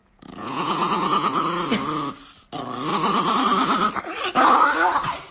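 Small chihuahua growling in two long, wavering growls, the second starting about two and a half seconds in, its pitch bending up and down.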